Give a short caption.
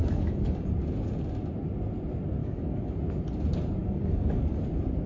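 Inside a moving London double-decker bus: steady engine and road rumble, with frequent small rattles and knocks from the bodywork and fittings.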